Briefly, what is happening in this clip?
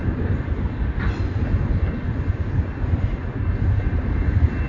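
Double-stack intermodal freight cars rolling past: a steady low rumble of steel wheels on rail, with thin wheel squeals on top.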